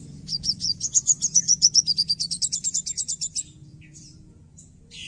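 Caged male sunbird (sogon) singing a fast, dense trill of high notes, about ten a second for some three seconds, then a short chirp or two near the end.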